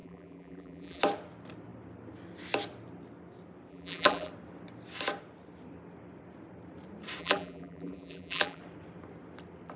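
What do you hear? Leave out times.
Kitchen knife slicing through peeled raw potatoes and knocking down onto a bamboo cutting board.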